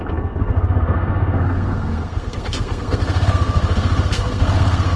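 Motorcycle engine running at low speed, with a steady fast pulsing exhaust note and two brief clicks near the middle.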